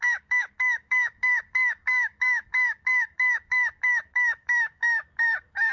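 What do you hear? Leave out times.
Female green junglefowl calling.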